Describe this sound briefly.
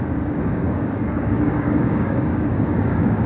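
Double-stack intermodal freight train passing close by: a loud, steady rumble of wheels rolling on the rails.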